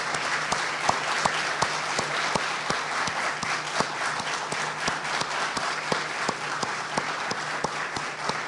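A standing ovation: a crowd clapping steadily, many hands at once, easing off slightly near the end.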